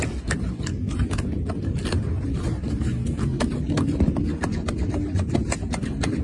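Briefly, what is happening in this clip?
Golden snub-nosed monkey eating a mandarin orange: dense, irregular wet clicking and smacking of chewing and peeling, over a steady low murmur.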